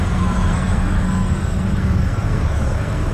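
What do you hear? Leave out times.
Electric Ugly Stick RC model airplane flying slowly overhead at part throttle, its motor and propeller a faint, slightly wavering whine over a steady low rumble.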